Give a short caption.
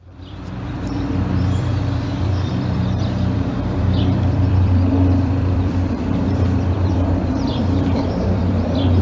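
Aircraft flying overhead.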